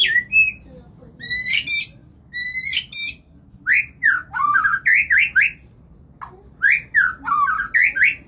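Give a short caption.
White-rumped shama (murai batu) singing loudly in rapid, varied phrases: sweeping whistled notes mixed with harsh, rasping calls.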